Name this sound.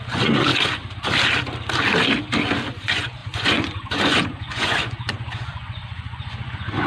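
trowel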